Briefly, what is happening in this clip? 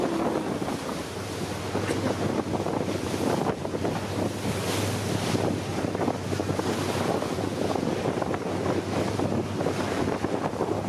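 Wind buffeting the microphone and rushing water aboard a running speedboat.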